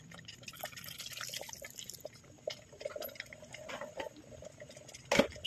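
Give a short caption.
A spoon stirring spaghetti in liquid in a pot.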